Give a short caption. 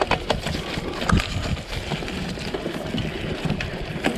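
Mountain bike being ridden along a dirt trail.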